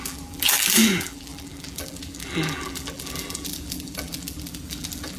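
Two sharp clicks about a second and a half apart, with a few faint short low sounds between and after them, in a quiet small room.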